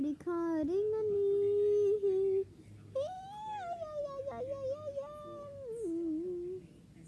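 A child humming wordlessly: short notes, then a long steady low note held for about two seconds, then a higher, wavering tune that slides up and down and stops about six and a half seconds in.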